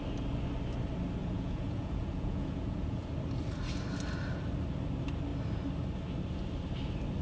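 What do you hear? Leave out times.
Steady low rumble of a car's engine and tyres heard inside the cabin as the car rolls slowly under braking.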